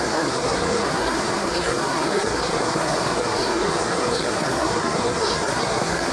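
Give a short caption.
Steady outdoor background noise.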